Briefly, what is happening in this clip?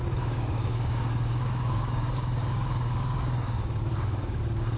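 Motorcycle engine running steadily while riding.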